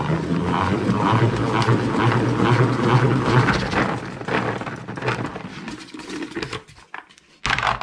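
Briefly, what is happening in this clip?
Hand-operated plastic salad spinner whirring as it spins wet chopped leeks to fling the wash water out. The rumbling hum builds.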